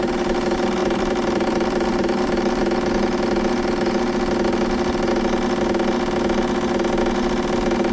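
Decent DE1 espresso machine's pump running with a steady hum as it pulls a shot, the pressure rising into the main extraction.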